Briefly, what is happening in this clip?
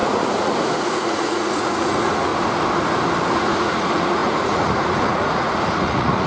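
Long freight train of covered, tank and car-transport wagons rolling past behind an electric locomotive: a steady, loud noise of wheels on rail that swells a little now and then.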